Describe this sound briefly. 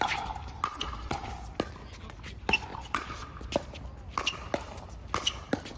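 Pickleball rally.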